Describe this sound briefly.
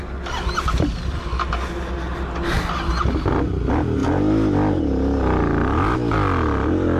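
Motorcycle engine revving hard.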